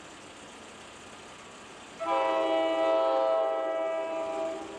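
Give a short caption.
Diesel locomotive horn.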